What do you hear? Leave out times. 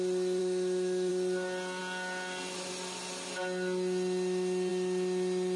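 CNC aluminium profile machining center's spindle and end mill milling aluminium profile: a steady whine of several tones over the hiss of cutting.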